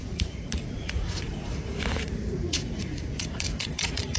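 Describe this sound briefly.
Lollipop wrappers being peeled off and crinkled by hand: scattered crackles and tearing.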